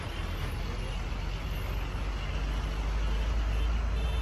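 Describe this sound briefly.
Cabin noise inside a moving city bus: the engine running under a steady road roar.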